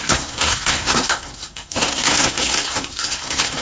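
Clear plastic bag of small bagged diamond-painting drills crinkling and rustling as hands rummage through it, in a quick run of short crackles.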